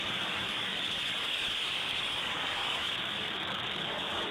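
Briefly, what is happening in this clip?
Vapour blasting nozzle hissing steadily as it sprays a water and abrasive slurry onto a brake shoe's lining, with a faint low hum underneath.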